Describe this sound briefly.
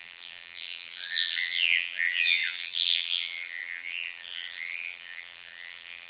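Birds chirping and singing in many short, high, overlapping calls and trills.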